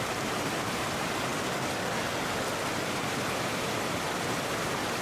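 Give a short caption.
Steady rush of flowing river water.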